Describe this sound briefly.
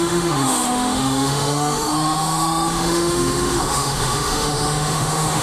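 Car engine pulling hard at high speed, heard from inside the cabin over road and wind noise.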